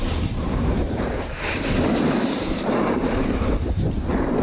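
Wind rushing over the camera microphone while riding a snowboard downhill, with the hiss and scrape of the board's edges on packed snow, louder from about two seconds in.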